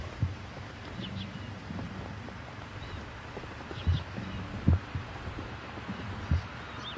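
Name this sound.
ambience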